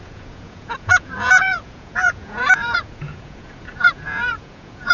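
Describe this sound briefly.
Canada goose call blown by hand.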